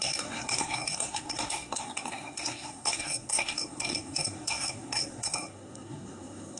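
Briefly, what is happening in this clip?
A wooden spoon stirring thick cookie dough in a stainless steel mixing bowl.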